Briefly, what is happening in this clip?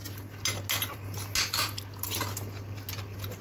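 Spoons and forks clinking and scraping against ceramic bowls and plates as people eat, in short irregular clicks throughout.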